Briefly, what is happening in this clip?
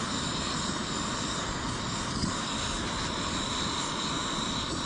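Steady whine of a propeller-driven flying craft.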